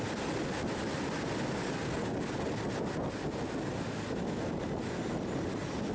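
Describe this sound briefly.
Suzuki DR650 single-cylinder dual-sport motorcycle riding at a steady cruising speed: a constant rush of wind on the microphone mixed with engine and road noise, with no changes in pace.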